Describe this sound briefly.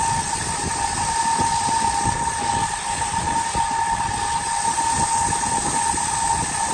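Wood lathe running steadily, its electric motor giving a constant whine over a low rumble, with sandpaper held against the spinning wooden vase.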